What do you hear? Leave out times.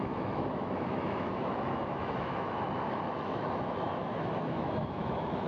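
Boeing 737-800 airliner's twin CFM56-7B turbofan engines on a low flying-display pass: a loud, steady jet rumble.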